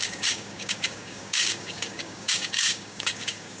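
Knife blade slitting the packing tape on a cardboard primer box: a few short scratchy strokes, the loudest about three seconds in.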